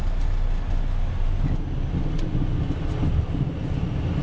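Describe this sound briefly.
Cockpit noise of an Embraer Phenom 100 landing: steady jet and airflow noise with a high whine from its Pratt & Whitney PW617F turbofans that falls in pitch as thrust comes back to idle.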